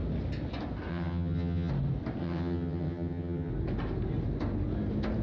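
Steady low rumble of a passenger riverboat under way, its engines running, with a few short sharp knocks scattered through it.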